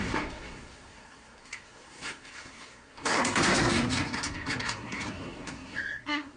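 A garage door being opened: a short rattling clatter at the start, then a longer, louder rattle and scrape about three seconds in that dies away, with a few light knocks after.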